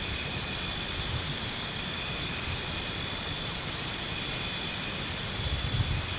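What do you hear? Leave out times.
Insects chirping steadily in fast pulsed trains at a few fixed high pitches, several overlapping.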